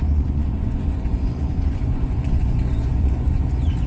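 A vehicle's engine running steadily, with low road rumble, while driving uphill.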